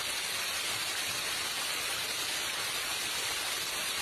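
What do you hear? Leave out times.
Small waterfall spilling in thin streams over layered rock ledges: a steady, even splashing hiss of falling water.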